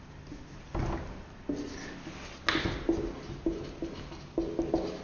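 Marker pen writing on a whiteboard in a series of short strokes, one about every half second.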